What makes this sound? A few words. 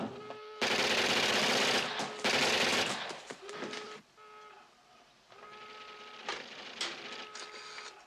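gunfire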